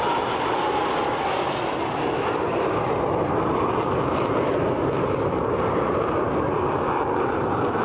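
Jet noise from a Belgian Air Force F-16 Fighting Falcon's Pratt & Whitney F100 turbofan, a loud steady rumble as the fighter flies its display. A whine falls in pitch over about the first second as the jet passes.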